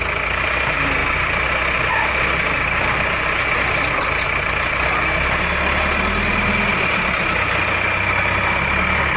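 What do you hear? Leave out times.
Diesel engine of a Tata Hitachi TH76 backhoe loader running steadily, its speed stepping up and down as the loader lifts, tips and backs away with a bucket of sand.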